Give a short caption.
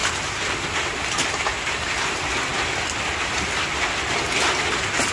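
Dry, charred banana leaves crackling and rustling as they are handled and pulled open, over a steady hiss, with a dove cooing in the background.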